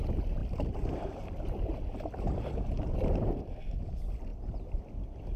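Gusty wind buffeting a GoPro's microphone: a loud, low rumble that swells and eases, mixed with water lapping at the kayak.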